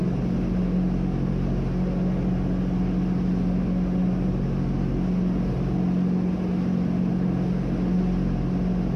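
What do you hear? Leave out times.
Chaparral Signature 310 express cruiser's engines running steadily at speed: a loud, even low drone over the rush of the churning wake.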